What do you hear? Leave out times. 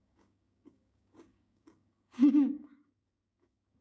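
Crunching and chewing of karak, crisp crackers made from dried leftover rice, bitten and chewed close to the mouth.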